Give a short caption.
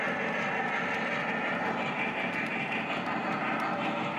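Lionel VisionLine Niagara 4-8-4 O-gauge model steam locomotive and its passenger cars running along the layout track with a steady rolling, clattering sound.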